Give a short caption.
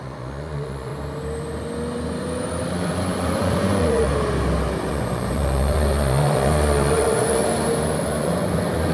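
Diesel multiple-unit train at a platform.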